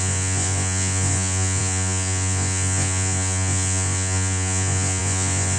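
Steady background room tone: a constant low hum with an even high hiss, and no other sounds.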